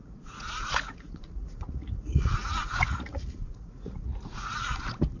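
Kayak paddle strokes, the blades swishing through the water about once every two seconds, three strokes in all, with small knocks against the hull.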